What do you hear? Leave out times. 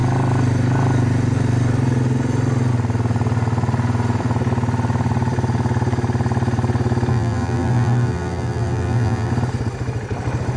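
Four-wheeler (ATV) engine running steadily while riding.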